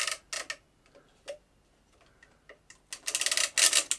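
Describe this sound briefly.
A microphone being pushed through the holder on a boom stand: short bursts of rubbing and scraping as it slides in, with small clicks between them.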